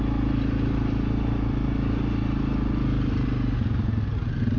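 Single-cylinder ATV engine running steadily under throttle while riding. The throttle eases off briefly about four seconds in, then picks back up.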